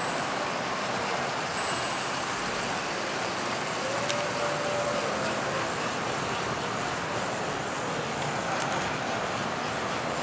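American Flyer S-gauge model trains running on the layout: a steady whirring noise of their motors and wheels on metal track. A brief faint tone sounds about three and a half seconds in.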